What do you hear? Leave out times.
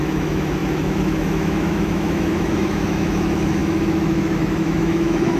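Diesel engine of heavy logging machinery running steadily at an even, low pitch.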